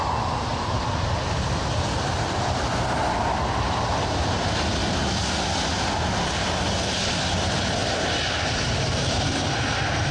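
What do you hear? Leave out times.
Boeing 737-300's CFM56-3 turbofan engines: a wavering jet whine as the airliner taxis onto the runway.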